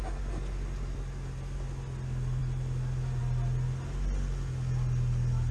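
UAZ-452 van's engine running through its newly fitted exhaust, a steady low drone heard from inside the cab while driving. A heavy low thump comes right at the start, and the drone dips briefly about four seconds in, then runs louder.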